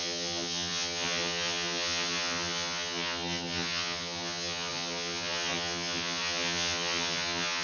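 Steady loud rushing hiss of skiing downhill: skis sliding over snow with air rushing past the microphone. It cuts off abruptly near the end.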